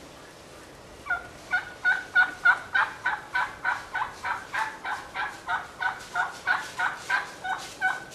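Wild turkey yelping: a long, even run of short two-note calls, about three a second, beginning about a second in and stopping near the end.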